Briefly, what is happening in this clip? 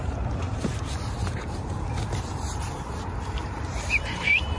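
Street traffic rumble, steady and low.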